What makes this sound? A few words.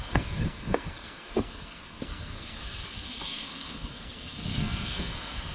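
footsteps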